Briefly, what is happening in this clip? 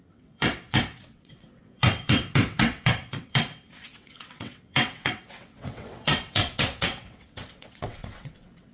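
Claw hammer striking a chisel in runs of quick, sharp blows with short pauses between, chipping leftover pieces of rotten wood flooring off the concrete subfloor.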